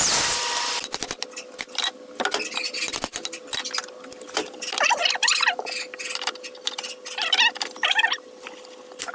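An electric hand drill boring into the end grain of a wooden block, stopping about half a second in. It is followed by scattered sharp metallic clinks, knocks and short scrapes as a wooden post blank is handled and fitted onto a lathe.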